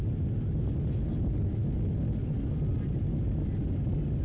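Loud, steady rumble of a Boeing 777's jet engines and rushing air, heard inside the passenger cabin during the climb after takeoff.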